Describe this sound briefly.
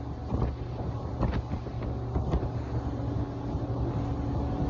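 An Everglades 395 center-console boat running fast offshore: wind buffets the microphone and spray splashes off the hull as it cuts through the chop.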